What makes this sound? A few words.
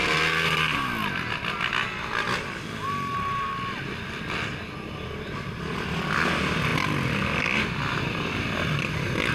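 ATV engine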